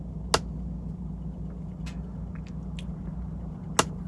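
Small handling sounds of fly tying at a vise: two sharp clicks, about half a second in and near the end, with a few faint ticks between, over a steady low hum.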